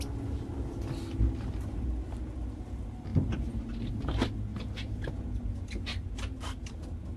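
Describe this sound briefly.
Running sound heard inside a JR Kyushu 103-series electric train car: the motor hum falls in pitch as the train slows, with a string of clicks and knocks from the running gear.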